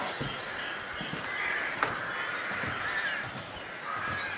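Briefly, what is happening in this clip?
Several crows calling repeatedly in short, chattering caws, mixed with footsteps on a wet wooden walkway and stone.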